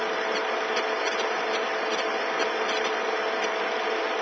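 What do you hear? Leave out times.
Cine film projector running: a steady mechanical whirr with a constant hum and a fine rapid clatter, unchanging throughout.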